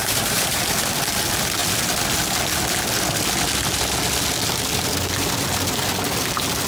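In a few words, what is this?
fountain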